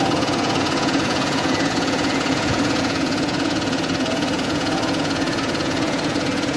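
A faint, steady mechanical whirring with a low hum underneath, dying away near the end.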